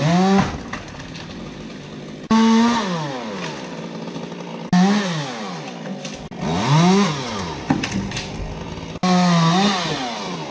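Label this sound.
chainsaw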